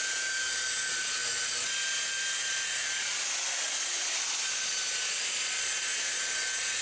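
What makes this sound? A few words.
rotary polisher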